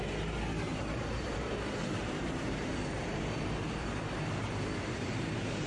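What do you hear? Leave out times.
Steady aircraft noise on an airport ramp: a loud rumble under a high steady whine.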